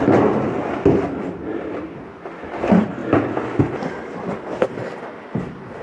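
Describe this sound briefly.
Motorcycle boots and riding gear scuffing, scraping and knocking against rock while climbing through a narrow rock crevice: irregular sharp knocks over a low shuffling noise.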